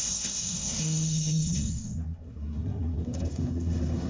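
Inside a PAZ-32053 bus: a sudden loud hiss of released air lasts about two seconds. Then the bus's ZMZ-5234 V8, running on LPG, pulls with a low rumble that grows from about three seconds in.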